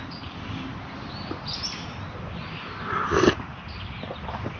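A short slurp as hot coffee is sipped from an enamel mug, about three and a half seconds in, over faint birds chirping in the background.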